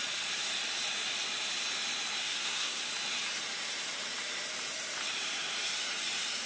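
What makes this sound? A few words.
vacuum cleaner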